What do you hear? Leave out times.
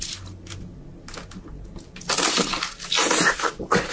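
Cooked crustacean shells being cracked and torn apart by hand: a dense, irregular run of crunches, snaps and tearing.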